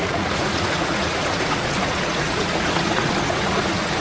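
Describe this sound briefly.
Water of a small stream flowing, a steady, even rush with no breaks.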